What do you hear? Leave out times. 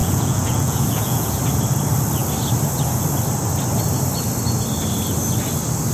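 Steady high-pitched drone of insects singing, with short bird chirps in a few brief clusters. Under it runs a low, steady rumble of city traffic.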